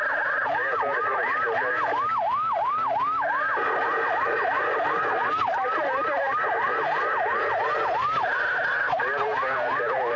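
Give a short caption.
Police car siren in yelp mode.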